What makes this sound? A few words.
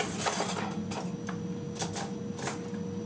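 utensils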